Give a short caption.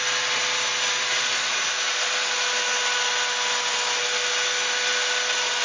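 Homemade CNC router running steadily: a high spindle whine and hiss as the bit cuts slots in a white sheet.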